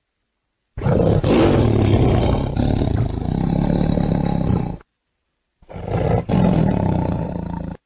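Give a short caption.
Tiger roaring: four separate roars with silent gaps between them.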